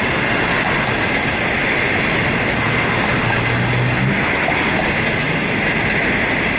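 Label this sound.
passenger train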